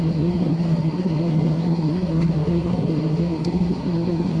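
Steady low hum inside the cabin of an Airbus A320 on the ground, with a faint steady whine running through it.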